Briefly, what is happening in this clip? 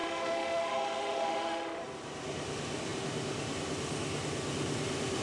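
Union Pacific GE AC4400CW-CTE diesel locomotive sounding its multi-chime horn in a long, long, short, long pattern, the standard grade-crossing signal. Behind the horn.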